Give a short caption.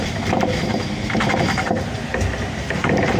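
Interior of a Solaris Urbino 18 articulated city bus on the move.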